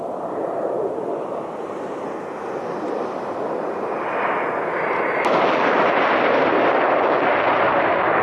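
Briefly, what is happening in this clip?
Military fighter jet engines on full afterburner during takeoff: a loud, noisy rumble that builds slowly.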